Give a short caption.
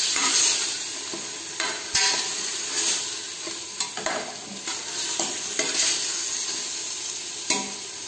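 Onions and tomatoes frying in oil in a steel pressure cooker, sizzling steadily.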